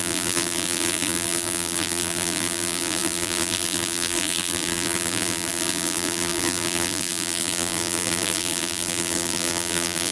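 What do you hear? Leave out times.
Beef and bell-pepper kebabs sizzling steadily on a ridged grill pan, under a constant hum.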